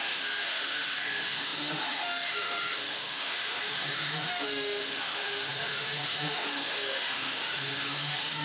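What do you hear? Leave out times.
Electric orbital sander running steadily on a wooden door panel, its motor hum wavering slightly in pitch as it is pushed across the board.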